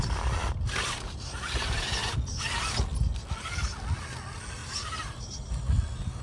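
Gmade Komodo RC crawler's electric motor and geared drivetrain whining as it crawls up rock, the pitch rising and falling with the throttle, over a low rumble.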